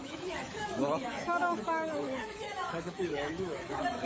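Several people talking and exclaiming over one another, over a steady hiss of rushing floodwater.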